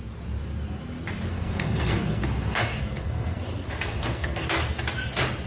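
Steel rod and lever of a motorcycle lift platform's frame being worked by hand: a series of sharp metal clicks and clanks, about one every second or so, over a low steady hum.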